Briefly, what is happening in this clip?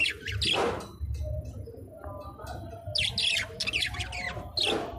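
Caged budgerigars and lovebirds chirping in several short, high-pitched bursts with pauses between.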